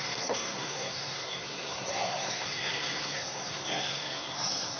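Outdoor forest ambience: a steady high hiss, with a single sharp click about half a second in and a few faint high chirps around four seconds in.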